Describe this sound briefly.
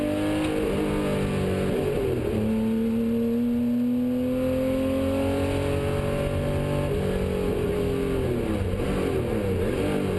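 Tuthill-built classic Porsche 911 rally car's 350 bhp air-cooled flat-six, heard from inside the cabin, being driven hard on a rally stage.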